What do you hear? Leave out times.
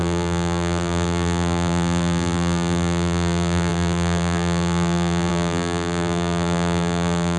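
1930 Atlas Diesel type C2DKV monoblock compressor running steadily just after starting, its speed wavering a little.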